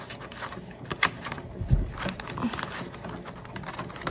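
Light rustling and small clicks of paper bills and plastic binder sleeves being handled while cash is tucked into a cash envelope, with a soft low thump about two seconds in.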